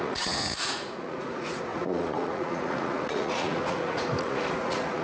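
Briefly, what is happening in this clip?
Hammer knocks and taps on sheet-steel fender panels over a steady workshop hum.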